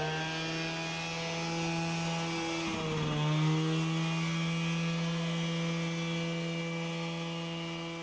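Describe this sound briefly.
Yamaha RX 100's two-stroke single-cylinder engine running through its exhaust.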